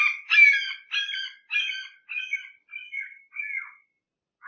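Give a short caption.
Red-shouldered hawk calling.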